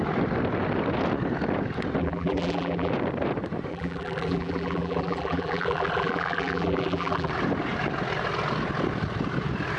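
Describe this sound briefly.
A pair of English Electric Class 37 diesel locomotives working a passenger train under power, their engine note swelling as they approach.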